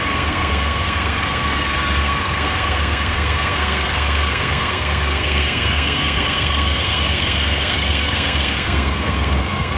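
Engine and road noise of a moving passenger vehicle heard from inside its cabin: a heavy, pulsing low rumble with a steady whine over it. It stops abruptly near the end.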